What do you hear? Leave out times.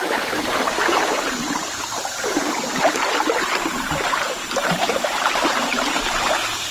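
River water running and lapping around a kayak, with many short splashes and small knocks scattered throughout.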